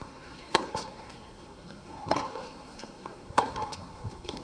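A tennis rally on a hard court: a ball struck by rackets three times, sharp hits about a second and a half apart.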